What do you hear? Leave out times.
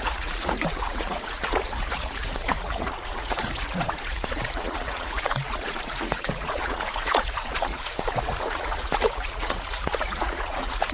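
River water rushing and splashing steadily, with many small splashes throughout.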